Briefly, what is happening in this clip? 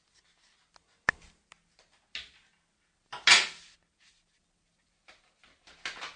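A paper envelope being cut open with scissors and handled.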